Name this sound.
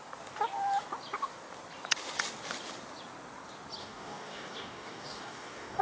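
chicken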